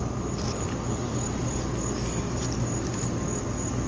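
Steady, quiet, high-pitched chorus of insects.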